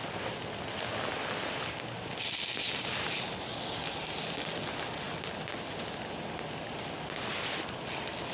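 Wood campfire crackling, with a few sharp pops and a louder burst of hissing about two seconds in.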